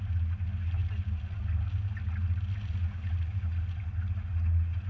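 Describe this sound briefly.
Motorboat running steadily under way: a constant low engine drone with the wash of water along the hull.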